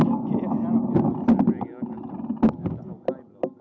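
Mountain bike rolling over a dirt trail, with a run of sharp rattles and knocks from the bike over bumps. It is loudest in the first couple of seconds, then fades.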